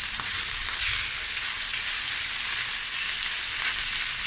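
Cubed chicken breast sizzling steadily in hot oil in a stainless steel pan, with a wooden spoon stirring it and giving a few light clicks against the pan.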